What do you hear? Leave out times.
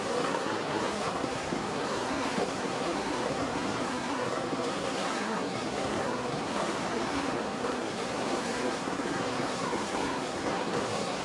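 Boat under way at sea: a steady rush of wind and water with the even hum of the boat's engine.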